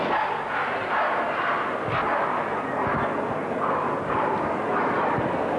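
Staffordshire Bull Terriers barking repeatedly, roughly once a second, over a steady background din of the hall.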